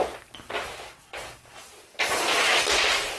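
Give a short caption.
Audio cable being coiled by hand over the forearm and elbow: the cable's rubber jacket swishes and rubs against hands and arm, with light knocks, in repeated irregular strokes.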